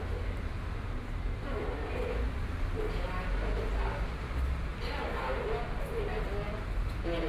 Zuoying Station, Kaohsiung City - Walking in the station
Walking in the station, Hot weather, Traffic Sound, Take the elevator, Entering the station hall, Toward the station platform
Zuoying District, Kaohsiung City, Taiwan, 15 May, ~13:00